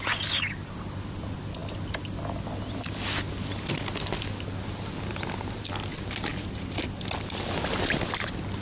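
Scattered sharp clicks and knocks of a float rod, line and clothing being handled as a small fish is lifted out of the water, over a faint steady hum. A short chirp sounds about half a second in.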